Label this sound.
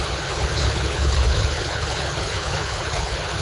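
noise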